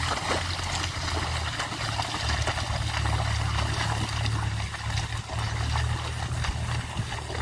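Sloshing and splashing of muddy water as a pair of oxen draw a plough through a flooded paddy field, with wind rumbling on the microphone. The splashing stops about a second before the end.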